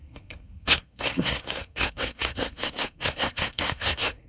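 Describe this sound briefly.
Folding pruning saw cutting into a dry wooden stick in quick back-and-forth strokes, making the saw cut for a tent-stake notch.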